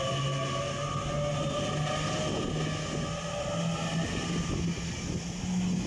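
Class 802 bi-mode train pulling out of the station and accelerating, its drive note rising steadily in pitch.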